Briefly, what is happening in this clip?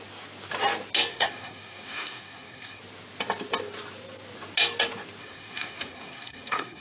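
Torque wrench on the crankcase bolts of an MBK Spirit scooter engine: irregular sharp metallic clicks and clinks as the wrench is worked bolt by bolt. The wrench's clicks mark the 13 N·m tightening torque being reached.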